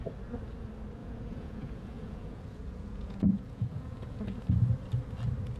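A colony of African honey bees buzzing steadily. A sharp knock about three and a half seconds in is the loudest sound, followed by a few lighter knocks a second or so later.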